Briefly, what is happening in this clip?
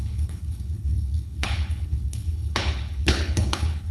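Wood fire burning in an open fireplace: logs crackling with irregular sharp pops and snaps, sometimes several close together, over a steady low rumble.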